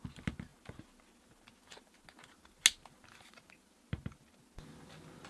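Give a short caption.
Hard plastic clicking and handling as a GoPro Karma Grip's mounting ring is fitted and clamped around the grip's handle. The clicks come in clusters.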